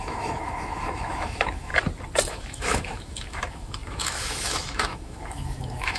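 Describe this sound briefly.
Someone eating: irregular biting and chewing clicks with small scrapes, close by.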